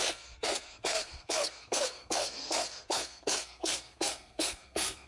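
Rhythmic short, breathy huffs, about two and a half a second, each sharp and hissy with a slight squeak in it, repeating evenly.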